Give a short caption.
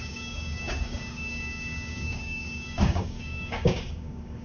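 Inside a New Routemaster diesel-electric hybrid bus: a steady low drivetrain rumble.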